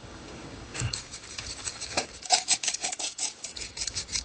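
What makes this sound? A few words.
metal parts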